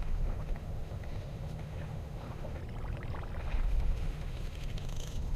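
Water lapping and trickling against the hull of a bass boat, with small scattered ticks over a steady low rumble and a short brighter splash of hiss about four and a half seconds in.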